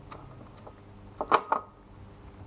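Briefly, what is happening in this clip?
Irregular metallic clinks and taps, in scattered clusters: a metal hand tool knocking against engine pulleys and brackets, each hit with a short ring.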